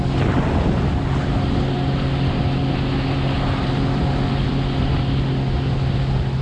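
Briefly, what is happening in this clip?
2021 Sea-Doo FishPro jet ski running steadily at speed, its engine hum holding one pitch under the rush of wind on the microphone and water spray off the hull.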